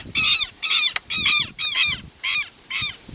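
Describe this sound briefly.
Southern lapwings calling over and over as a pair flies overhead.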